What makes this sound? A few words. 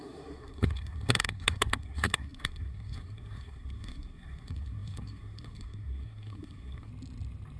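boat motor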